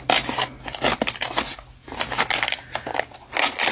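Thin coffee-dyed paper coffee filter crinkling and tearing as it is pulled apart in the hands, in a series of short, irregular rustles.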